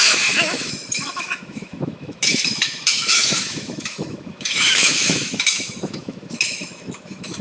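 Handheld power drill fastening a corner cleat on an aluminium box-section frame, run in several short bursts of about a second each, the first one rising in pitch as the motor spins up.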